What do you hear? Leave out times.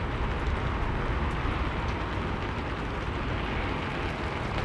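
Steady rain falling on a sheet-metal roof: an even, dense patter with scattered sharper ticks of single drops.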